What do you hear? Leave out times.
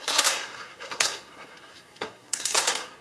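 Loose plastic rollers and races of a 3D-printed slew bearing clattering as the bearing is pulled apart, the rollers rattling out onto the table in several short bursts of clicks.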